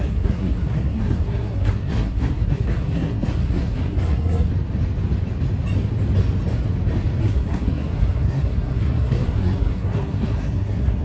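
Freight train cars rolling past: a steady rumble of steel wheels on rail, with scattered clicks of the wheels over the rail joints.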